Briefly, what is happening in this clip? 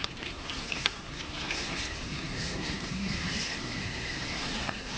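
Steady outdoor wind and water noise.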